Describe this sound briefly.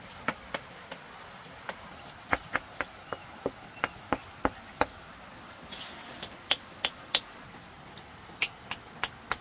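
Insects chirping.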